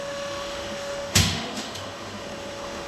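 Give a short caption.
Canister vacuum cleaner running with a steady whine over a rug and hard floor.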